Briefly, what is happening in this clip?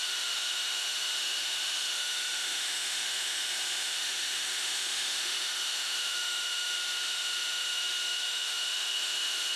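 Small bench belt sander running steadily while a steel knife blade made from a saw blade is ground against the belt: a loud, even hiss of abrasive on steel over the motor's whine, which shifts slightly in pitch now and then.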